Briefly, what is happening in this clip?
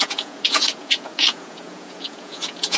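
Kitchen knife chopping fresh cilantro on a plastic cutting board.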